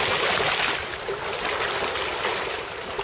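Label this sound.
waves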